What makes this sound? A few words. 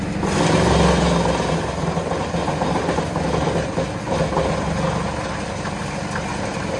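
wood chipper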